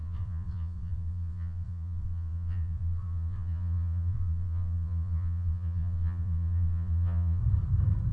contact mic on the metallic fence